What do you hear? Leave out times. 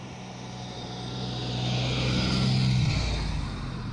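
A car drives along the road past the low camera.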